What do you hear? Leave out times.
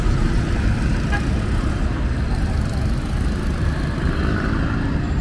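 Steady city road traffic: cars and other vehicles running and passing on a nearby road, with no single vehicle standing out.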